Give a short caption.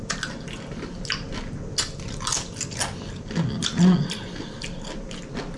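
Close-up chewing of crunchy tortilla chips: irregular crisp crunches and wet mouth clicks.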